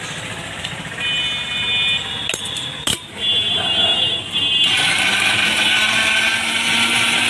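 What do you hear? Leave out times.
Electric mixer grinder blending in its steel jar.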